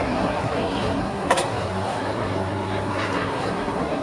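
Outdoor street background: a steady low rumble that swells between about one and three and a half seconds in, with a sharp click about one and a half seconds in and a fainter one near the end.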